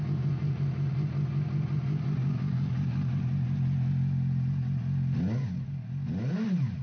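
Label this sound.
motorcycle engine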